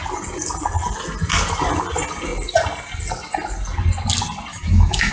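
Raw fish pieces dropped by hand, one at a time, into simmering curry liquid in a pan: faint wet plops and small splashes, several spread through, the sharpest about a second in.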